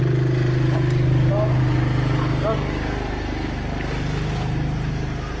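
A steady low mechanical hum, like a motor running, holding a constant pitch throughout and easing slightly in the second half.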